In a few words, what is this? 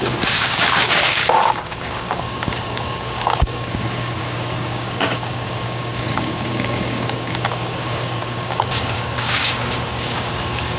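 digging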